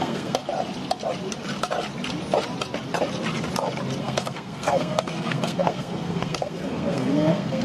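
Kitchen clatter: frequent short, sharp clinks of stainless steel bowls and utensils as fried frog legs are tossed and plated, over a steady background hiss.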